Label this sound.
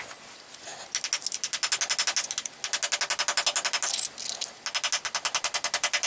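hammer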